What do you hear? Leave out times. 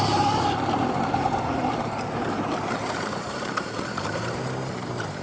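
Dirt bike motor running while riding a dirt trail, its pitch rising and falling with the throttle, under a steady rush of wind noise.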